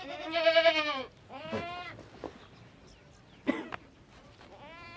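Goats bleating three times. The first bleat is the loudest and longest, with a quavering pitch, and the next two are shorter. A brief sharp noise comes about three and a half seconds in.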